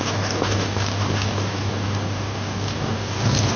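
White eraser rubbing on a plastic Ghostface mask to lift scuff marks: faint, irregular short scratchy strokes, most of them in the first second and a half.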